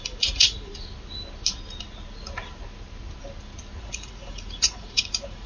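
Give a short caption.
A few faint, scattered clicks and taps as fingers press down and handle a small paper-and-plastic shaker piece on a table.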